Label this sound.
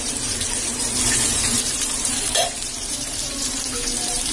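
frying fish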